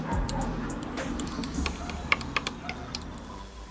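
A thin metal stirring stick clinking and scraping against a small glass jar of liquid silicone, a string of irregular light clicks.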